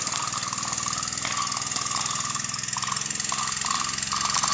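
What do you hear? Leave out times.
Robin Subaru engine driving a water pump, running steadily, with the hiss of the water jet from the hose nozzle.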